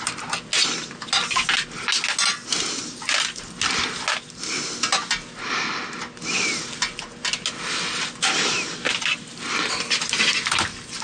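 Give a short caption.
Handling noise of telephone cord and wires being coiled and bundled by hand: irregular rustling, small clicks and light clinks.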